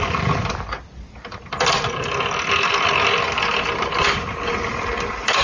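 Steering mechanism of a metal Meccano model car being worked by turning its steering wheel: a steady rattling of metal parts, with three sharp clicks, the loudest about five seconds in.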